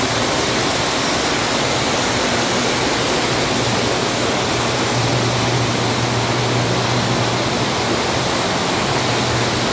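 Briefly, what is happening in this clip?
Standard gauge tinplate model trains running on metal track: a steady rumble and hiss with a wavering low hum.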